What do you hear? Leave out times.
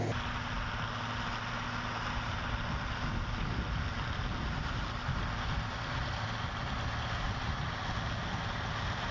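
Allis-Chalmers 190XT tractor and the PTO-driven Gehl 750 forage harvester it pulls, running at a steady, even hum while chopping standing corn, heard up close.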